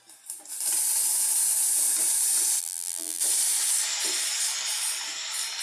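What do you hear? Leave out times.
Wet, boiled snake gourd pieces tipped into hot oil and onions in a metal kadai: after a few light scrapes and a sharp knock.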